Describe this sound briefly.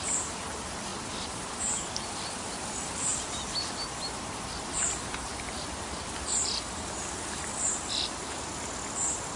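Lakeside nature ambience: a steady soft hiss of water and air.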